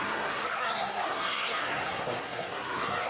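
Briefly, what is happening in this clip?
Live game sound of a youth basketball game on a hardwood gym court: a basketball dribbling, sneakers squeaking, and players and spectators calling out.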